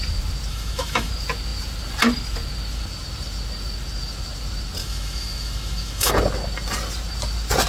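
A patio parasol being closed and folded: about five sharp clacks and knocks from its frame a few seconds apart, the loudest at the start and about two seconds in. A faint steady high insect trill runs underneath.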